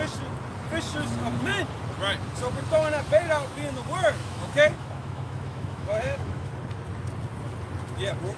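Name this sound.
voices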